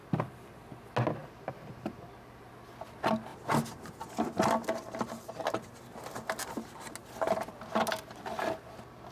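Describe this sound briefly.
Irregular clicks, knocks and light rattles of hard plastic engine air-intake parts being handled and worked loose by hand.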